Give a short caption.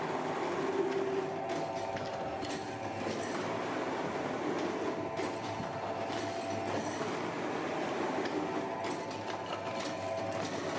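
Machine for rolling paper tubes for firework shells, running with a steady rhythmic clatter over a low motor hum.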